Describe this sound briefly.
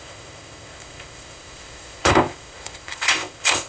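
Metal clicks from a Savage-made Squires Bingham .22 semi-automatic rifle's action.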